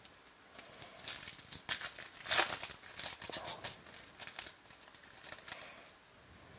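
Foil wrapper of a Topps Chrome baseball card pack being torn open by hand, crinkling and ripping in a run of crackles for about five seconds, the sharpest rip about two and a half seconds in.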